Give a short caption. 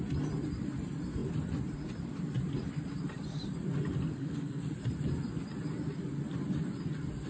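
Miniature railway train running along its track, heard from a car of the moving train: a steady low rumble of wheels on rail with scattered clicks and knocks.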